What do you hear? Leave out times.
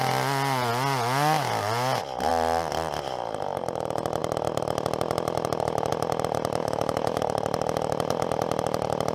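Gas chainsaw running at high revs while cutting through a thick felled tree trunk, its engine pitch rising and falling as the chain works through the wood.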